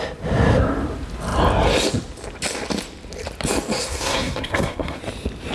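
Close-up eating sounds: biting into and tearing meat from a spicy curry-coated chicken leg and chewing it, in irregular bursts.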